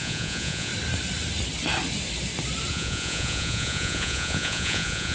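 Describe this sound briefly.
CRT television switched on for a picture-tube test, giving a steady hiss with a thin steady whine.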